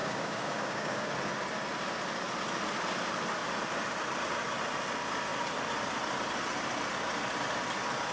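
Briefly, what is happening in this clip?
Diesel semi-truck engine idling steadily.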